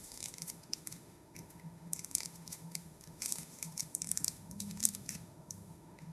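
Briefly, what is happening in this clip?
Thin plastic membrane-keypad remote being handled and its buttons pressed.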